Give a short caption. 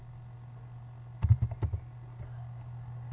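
Typing on a computer keyboard: three short bursts of keystroke clicks over a steady low hum.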